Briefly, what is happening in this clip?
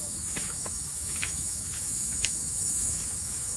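Steady high-pitched chorus of night insects, cricket-like, with a few faint scattered clicks.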